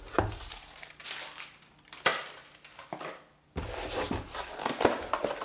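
Cardboard mailer box being handled: rubbing and scraping of cardboard with a few sharp taps as it is turned over, set down on the table and picked back up, busier rustling from about halfway on.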